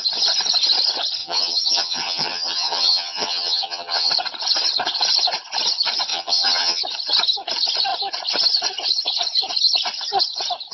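Black stork nestlings begging for food as an adult feeds them at the nest: a dense, unbroken chorus of rapid calls, with wings flapping among them.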